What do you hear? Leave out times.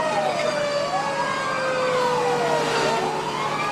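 Fire truck sirens on the move, heard from inside the cab.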